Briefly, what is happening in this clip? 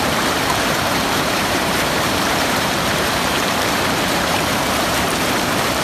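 Waterfall and rapids, water rushing over rocks in a steady, even rush.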